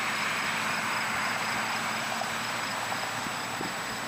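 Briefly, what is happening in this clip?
Insects chirping.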